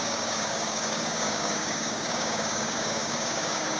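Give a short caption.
Forage chopper running steadily under load while bundles of green grass stalks are fed into it and cut.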